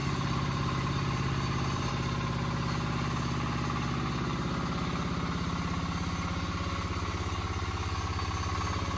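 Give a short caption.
Changfa single-cylinder diesel engine running steadily, belt-driving a 6N70 rice huller-polisher that is milling paddy, the mill's whirring mixed in with the engine's even beat.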